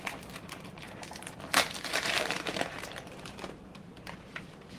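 Packaging of a deck of playing cards being opened by hand: a few light clicks, then a sudden loud rip of the wrapper about one and a half seconds in, followed by a couple of seconds of rustling and ticking that dies away.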